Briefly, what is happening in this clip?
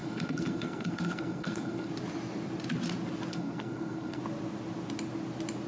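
Computer keyboard typing.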